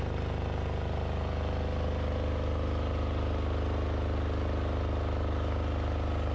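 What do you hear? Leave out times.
Powerzone PDG 8700SS air-cooled silent diesel generator running steadily under a load of lit bulbs, a constant low hum.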